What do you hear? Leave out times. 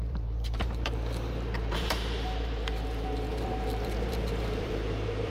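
Supercharged 6.2-litre V8 of a 2014 Chevrolet Camaro ZL1 idling steadily.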